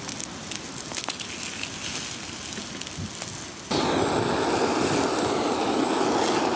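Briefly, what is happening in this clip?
Food sizzling as it cooks, with many small crackling pops over a steady hiss.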